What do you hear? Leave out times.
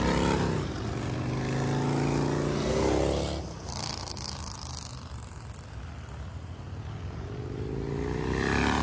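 A procession of big touring motorcycles riding past one after another. Each engine note swells as a bike approaches and falls in pitch as it goes by, over a steady low rumble from the rest of the line.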